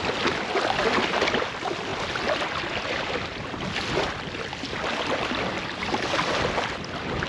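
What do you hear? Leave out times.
Small waves washing onto a sandy shore, mixed with wind on the microphone.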